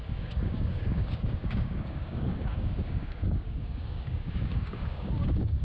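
Wind buffeting the microphone: a gusty low rumble, with a few light clicks and knocks from the boat.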